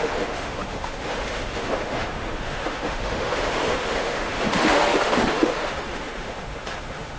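Waves washing onto the shore in a steady wash of water, with one wave swelling and breaking louder about four and a half seconds in.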